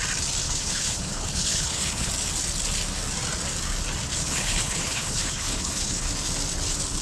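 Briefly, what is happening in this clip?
Hose spray nozzle jetting water onto a wet wooden deck: a steady hiss and splatter of spray rinsing the deck.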